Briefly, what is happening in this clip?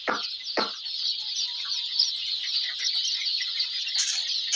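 A hen clucking.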